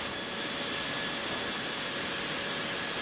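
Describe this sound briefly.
Handmade model turbojet engine running steadily at a constant speed: a loud jet rush with a steady high-pitched whine on top.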